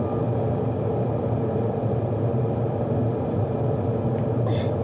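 Glass electric kettle heating water, a steady rumble and hiss as small bubbles form on its heating plate before the boil. A couple of brief rustles near the end.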